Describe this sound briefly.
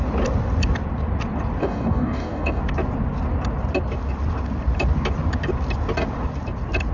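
Scattered light metallic clicks of a wrench working the brake hose union at a rear brake caliper, over a steady low rumble.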